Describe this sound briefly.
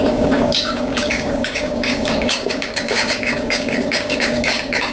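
King crab claw shells being cracked and picked apart, with many small clicks, cracks and clatters of shell and utensils against a plate, over a steady low hum.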